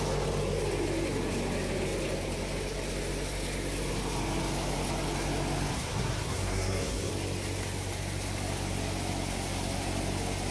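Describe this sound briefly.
Sonalika 50 RX tractor's diesel engine running steadily while driving a grain thresher through its PTO shaft, a constant mechanical drone.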